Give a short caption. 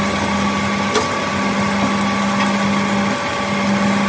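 Portable induction hob running while it heats a pot: a steady electrical hum and whine.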